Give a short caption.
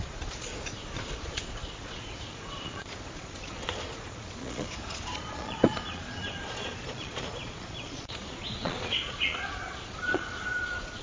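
Birds chirping faintly in the background, with a few sharp clicks and crunches from eating crispy fried chicken.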